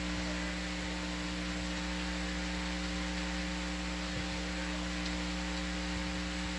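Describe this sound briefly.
Steady electrical hum made up of several constant tones over a low hiss.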